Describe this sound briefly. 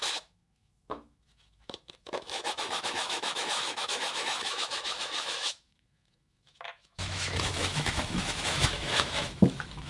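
Hand-sanding with a sheet of sandpaper on a foam SUP board around the plug holes.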